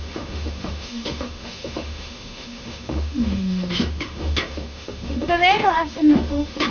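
A metal spoon stirring and scraping browned onions, coriander and mint in an aluminium pot, with the oil sizzling underneath and the spoon knocking against the pot's side again and again.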